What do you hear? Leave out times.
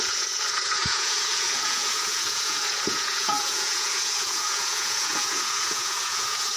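Raw beef pieces sizzling as they fry in hot ghee in an aluminium pressure cooker.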